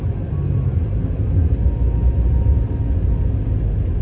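Car driving on a snow-packed road: a steady low rumble of tyre and engine noise.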